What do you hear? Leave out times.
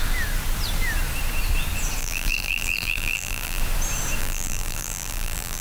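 Birds calling in the woods.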